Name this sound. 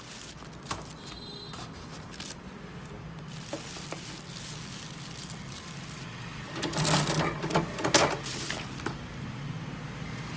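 hole punch machine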